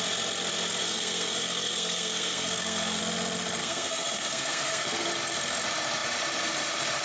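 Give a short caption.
Wabeco F1200 milling machine running, its carbide-insert end mill cutting a recess in a small metal part: a steady machine whir with cutting noise.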